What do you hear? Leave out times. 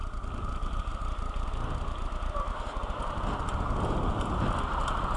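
Steady rumble and hiss of a Kona mountain bike's knobby tyres rolling over gravel, mixed with wind buffeting a cheap helmet-camera microphone.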